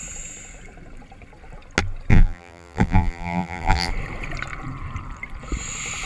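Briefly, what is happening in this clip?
Open-circuit scuba regulator heard underwater.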